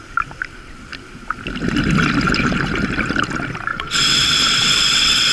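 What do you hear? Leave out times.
Scuba diver breathing through a regulator.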